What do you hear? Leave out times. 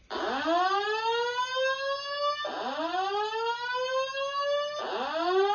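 Simplex 4100ES voice evacuation system sounding its whoop alert tone through a speaker.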